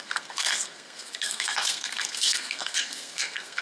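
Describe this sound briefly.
A sheet of origami paper rustling and crackling as hands fold it and press its creases flat, in a run of short, irregular, crisp crackles.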